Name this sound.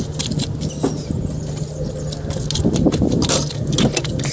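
food preparation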